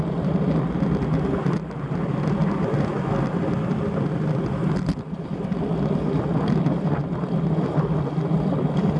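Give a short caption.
Wind buffeting the microphone of a Shimano Sportcam action camera on a road bike at riding speed: a loud, steady rumble that dips briefly now and then.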